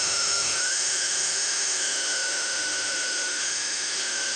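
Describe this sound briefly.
High-speed die grinder with a carbide burr grinding out the holes of a metal hibachi charcoal grate.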